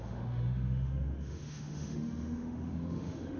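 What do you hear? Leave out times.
GAZelle Next minibus with an Evotech engine driving along, heard from inside the passenger cabin.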